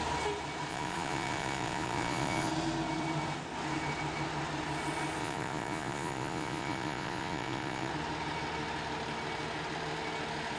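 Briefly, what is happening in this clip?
Fire ladder truck backing into its station bay.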